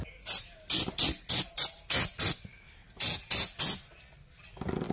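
Aerosol spray can giving a rapid string of short squirts, about ten in two runs between a half and four seconds in, spraying solvent onto a vacuum cleaner's plastic motor cover to loosen old glue.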